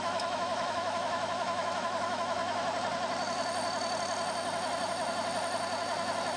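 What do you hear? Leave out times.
Milling machine spindle running with an end mill cutting a keyway into a metal shaft, a loud steady drone.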